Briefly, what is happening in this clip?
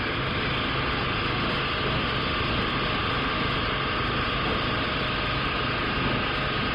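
Fishing boat's engine and the pumps feeding its deck water sprays running steadily and loudly, with the rush of the sprays over the sea.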